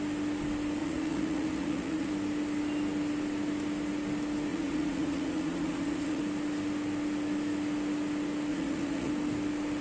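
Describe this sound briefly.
Steady fan hum: a constant low drone with an even hiss over it, unchanging throughout.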